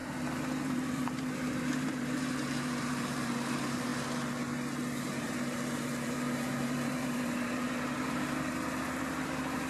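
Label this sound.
tractor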